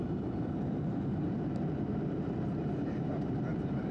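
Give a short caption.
Steady cabin noise inside a Boeing 737-800 at altitude: the constant, even rush of its CFM56 turbofans and the airflow over the fuselage, heavy in the low range and unchanging throughout.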